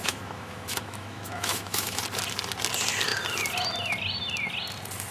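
Rustling, rubbing and knocks of a handheld camera being moved about. Midway, a bird sings a short run of four quick downslurred whistles.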